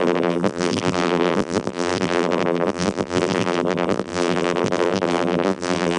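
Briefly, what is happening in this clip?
Firework batteries firing in a dense, continuous barrage.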